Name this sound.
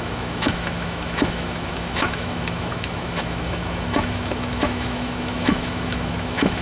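knife whittling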